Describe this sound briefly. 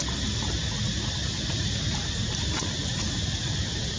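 Steady outdoor background noise, a low rumble under a high hiss, with a couple of faint clicks.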